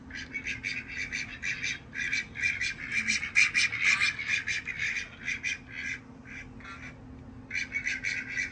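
Recorded duck quacking played back through a phone speaker: fast runs of quacks, several a second, with a short lull about two-thirds of the way through.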